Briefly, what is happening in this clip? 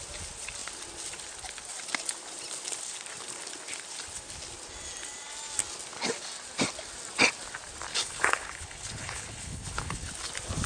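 Javelinas (collared peccaries) at close range giving low grunts, with scattered sharp clicks and rustling.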